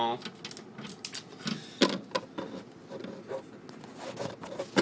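Handling noise of a phone being pushed in and set down inside a fridge: a scatter of irregular clicks, taps and rubs on the microphone, with one louder knock near the end.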